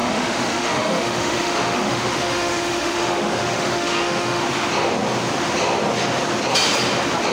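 Steady machinery noise with a faint steady hum underneath and a brief hiss about six and a half seconds in.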